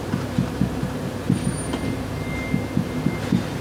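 Marker pen writing a kanji on a whiteboard: a run of soft, irregular taps as each stroke meets the board, with a faint thin squeak of the felt tip about halfway through.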